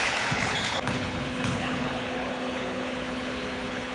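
Basketball gym ambience: a steady hum in a large hall, with a few faint thuds from the court.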